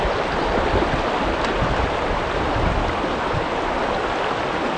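Steady rush of a fast mountain river's flowing water.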